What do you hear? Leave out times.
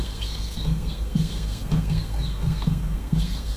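Marker writing on a whiteboard: a run of short, high squeaks as each stroke of the letters is drawn.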